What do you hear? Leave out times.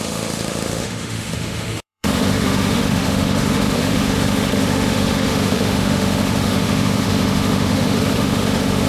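Garden tractor engine running at a steady, even speed.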